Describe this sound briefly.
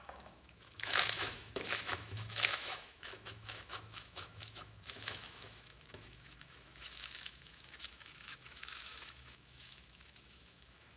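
White slime packed with foam beads being squeezed, pressed and stretched by hand, giving runs of fine crackling and popping.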